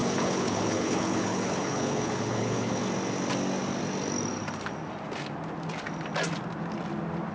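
Steady drone of an engine running, with a thin high whine that stops about four and a half seconds in. A single sharp click comes about six seconds in.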